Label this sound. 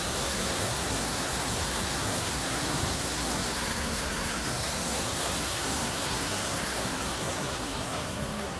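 waterfall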